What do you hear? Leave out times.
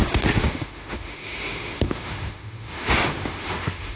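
Scattered sharp clicks and short bursts of rustling from a kitten clambering over fabric, with the phone being handled close to the microphone.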